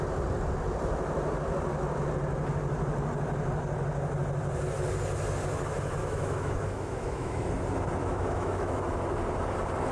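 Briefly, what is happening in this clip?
Alsthom diesel-electric locomotive No. 4138, re-engined with an MTU diesel, pulling a passenger train away from the platform.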